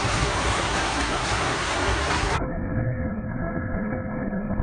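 Steady splashing of water churned up by a swimmer's kicking feet while holding a kickboard in a pool.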